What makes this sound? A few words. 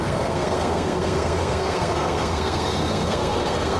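tram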